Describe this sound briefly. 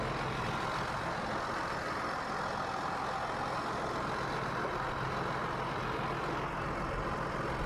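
John Deere 7810 tractor's diesel engine running steadily.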